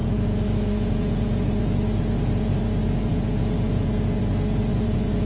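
Motorglider's piston engine and propeller droning steadily at cruise power, a constant low hum with no change in pitch, as the aircraft picks up speed in level flight.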